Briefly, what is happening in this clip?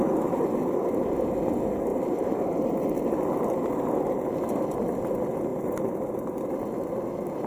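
Land Yacht cruiser board's urethane wheels rolling fast over asphalt.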